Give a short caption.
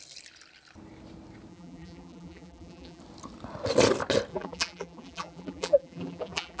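Close-miked eating sounds: chewing and slurping of chocolate agar jelly cubes in cold milk.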